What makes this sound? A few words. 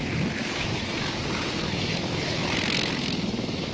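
helicopter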